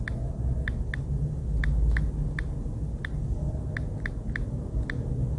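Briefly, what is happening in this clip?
About fourteen quick, uneven ticks of keys being tapped on a smartphone's on-screen keyboard as a password is typed, over a low background rumble.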